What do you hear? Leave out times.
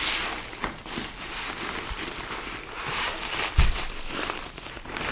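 Therm-A-Rest NeoAir XTherm Max inflatable sleeping pad being rolled up and pressed down by hand and knee, its thin fabric crinkling and rustling in uneven bursts as the air is squeezed out.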